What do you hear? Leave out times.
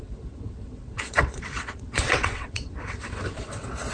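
Cardstock being handled and pressed on a cutting mat: paper rustling and rubbing.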